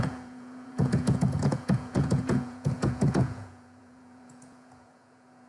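Typing on a computer keyboard: two single key clicks at the start, then a quick run of keystrokes from about half a second in until about three seconds in.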